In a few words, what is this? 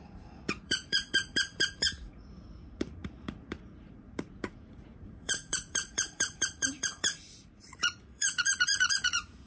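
squeaky toy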